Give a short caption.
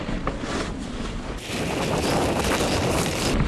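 Mountain bike being ridden down a wet, muddy trail: wind buffets the microphone over a steady rumble of tyres and the clatter of the bike over rough ground. Two short squeaks sound along the way.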